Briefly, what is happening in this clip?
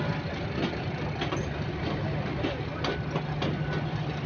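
Metre-gauge passenger coaches rolling slowly past at close range, wheels clicking and knocking irregularly over the rail joints.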